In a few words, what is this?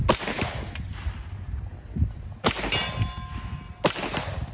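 submachine gun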